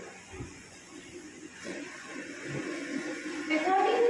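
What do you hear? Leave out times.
Speech only.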